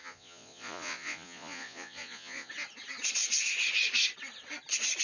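A flock of ducks calling, many short overlapping quacks and peeps, growing louder in two bursts over the last two seconds as the birds are driven out of their coop.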